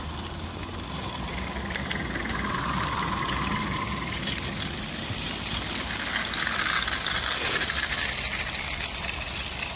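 Small live-steam garden-railway locomotive running past close by, its steam exhaust hissing, followed by the rattle and clicking of a long train of small wagons rolling over the rails. The clicking gets denser in the second half and turns into a quick regular ticking near the end.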